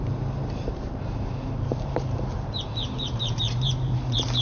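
A bird calling in quick runs of short, high chirps, about five a second, starting a little under three seconds in, over a steady low rumble. A single sharp click about two seconds in.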